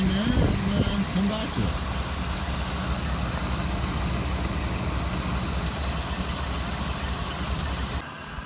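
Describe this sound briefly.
1985 Oldsmobile Delta 88's 307 V8 running at a steady high idle on the choke after a cold start.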